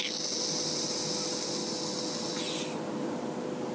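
An e-cigarette firing as a puff is drawn through it: a steady high hiss lasting nearly three seconds that cuts off suddenly.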